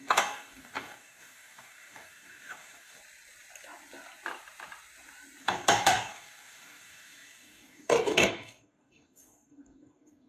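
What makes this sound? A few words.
spatula stirring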